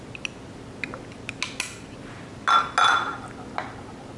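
A ceramic ramen bowl and utensils clinking as they are handled: a scatter of light taps, then two louder clinks with a short ring just under three seconds in, and one more tap near the end.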